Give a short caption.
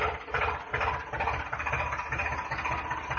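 Tractor engine sound.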